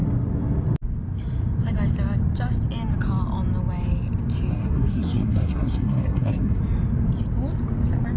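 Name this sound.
car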